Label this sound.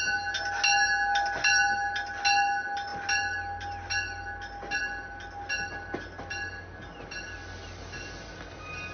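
train bell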